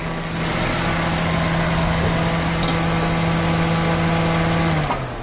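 Hatchback car engine idling with a steady hum, then dropping in pitch and cutting out about four and a half seconds in as the engine is switched off.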